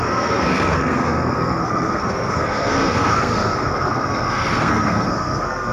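Steady engine and road noise heard from inside a moving bus.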